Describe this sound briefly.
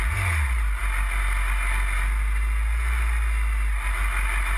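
BMW sport motorcycle engine idling while the bike stands still, heard through a camera mounted on the bike, with a steady deep rumble.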